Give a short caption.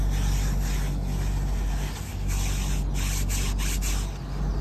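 Cloth-gloved hands rubbing and handling a cardboard perfume box, with a few light taps, over a steady low hum.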